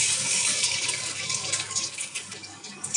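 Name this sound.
frying oil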